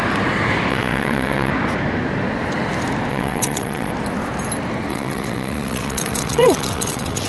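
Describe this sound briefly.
Small Yorkshire terriers playing, with a few short yips and whimpers scattered through, over a steady background rush.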